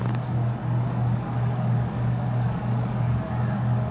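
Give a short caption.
Small electric fan running: a steady low motor hum with an even airy hiss over it.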